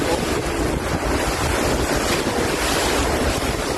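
Wind buffeting the microphone: a loud, steady rush with a heavy, unsteady low rumble.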